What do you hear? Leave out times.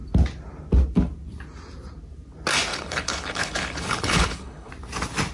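Plastic packaging from a bed-in-a-box mattress being handled: a few sharp knocks.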